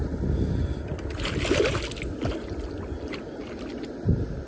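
A hooked bowfin thrashing at the surface against the bank, water splashing and sloshing, loudest in the first second or so and then settling, with a few short knocks.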